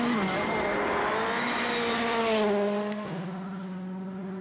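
Rally car racing past on a gravel stage, its engine note rising and falling with the throttle and gear changes. It is loudest, with a rush of noise, about two and a half seconds in, then settles to a steadier, lower note as it moves away.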